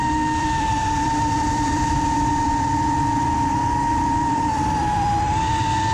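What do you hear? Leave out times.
Brushless motors and propellers of a 5S FPV racing quadcopter whining steadily in cruise, heard through the onboard camera, with a rush of wind underneath.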